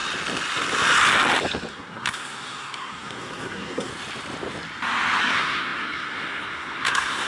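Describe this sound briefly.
Aggressive inline skates grinding down a metal handrail.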